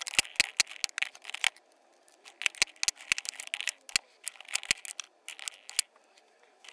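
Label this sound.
lipstick tubes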